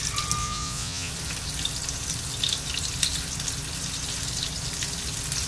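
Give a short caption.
Fish pieces sizzling and crackling in hot oil in a steel frying pan over a gas burner, with a steady low rumble from the gas stove's lit burners.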